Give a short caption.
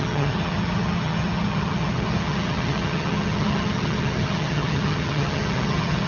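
Semi truck's diesel engine running steadily.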